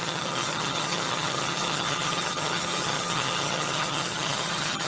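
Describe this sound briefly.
Circular sock-knitting machine running as it knits a sock: a steady mechanical whir with thin high tones over it.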